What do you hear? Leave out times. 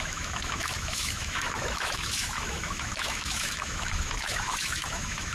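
Single-blade paddle strokes in calm creek water from a Wenonah J-210 racing canoe: a short splash and drip with each stroke, coming irregularly one after another, over the faint wash of the hull gliding through the water.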